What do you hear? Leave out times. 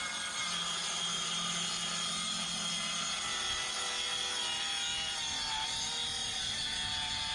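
A few clicks and knocks.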